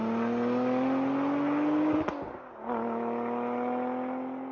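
Lotus Emira's supercharged 3.5-litre Toyota V6 accelerating hard away, its note rising through a gear. A brief drop with a click at an upshift a little after two seconds in, then it climbs again and fades as the car pulls away.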